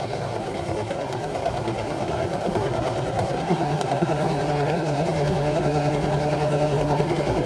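Electric sewing machine running steadily, sewing a straight-stitch seam through several layers of stiff fabric, its needle going up and down in a fast, even rhythm.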